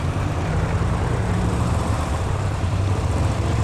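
Motorcycle engine running steadily with a low, even rumble and no revving.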